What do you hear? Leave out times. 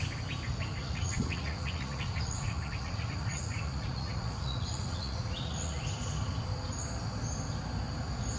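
Outdoor insect and bird ambience.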